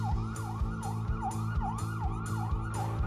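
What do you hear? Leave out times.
Rock band playing: Premier drum kit and electric bass keep a steady beat.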